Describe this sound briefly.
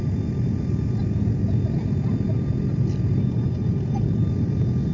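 Steady cabin drone of a turboprop airliner in flight: a dense low rumble of engines and airflow, with a faint steady whine above it.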